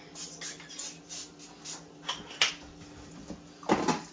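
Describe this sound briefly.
Kitchen clatter: scattered knocks and clinks of dishes and cupboard doors.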